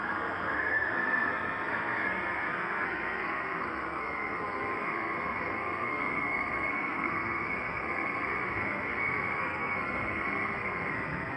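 Several B-52H bombers' TF33 turbofan engines whining while taxiing: a steady rushing hiss with several high whine tones that climb slowly in the first two seconds, hold, and sink in pitch near the end.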